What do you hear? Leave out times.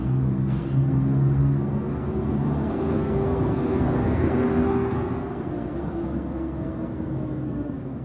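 City street traffic.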